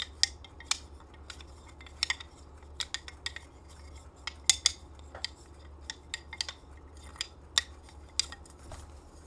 Sound effects > Objects / House appliances
CREAHmn-Blue Snowball Microphone, CU Skeleton, Bones Rattling, Movement Nicholas Judy TDC
Skeleton bones rattling and movement.
Blue-brand, Blue-Snowball, bones, foley, movement, rattle, skeleton